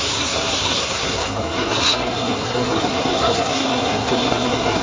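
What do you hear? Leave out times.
Homemade engine-driven circular saw bench (gergaji srekel) ripping teak slabs: a steady engine drone under the rasping whine of the blade cutting through the wood.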